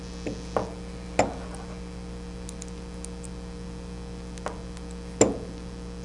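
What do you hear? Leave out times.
Allen key clicking and scraping against the small steel screws of a stepper motor as its 8-32 mounting screws are turned out.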